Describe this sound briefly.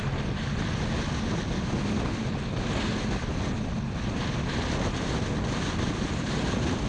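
Car driving with steady road and wind noise on the microphone over a low engine hum.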